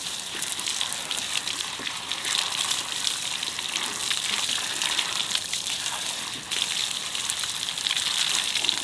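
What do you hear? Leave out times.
Water from a garden hose pouring and splashing onto vegetables in a metal wheelbarrow.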